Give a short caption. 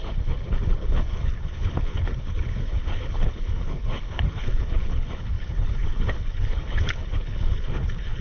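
Mountain bike riding fast over a rough dirt single track: a steady rumble of wind buffeting the camera microphone, with the bike rattling and knocking over bumps and roots.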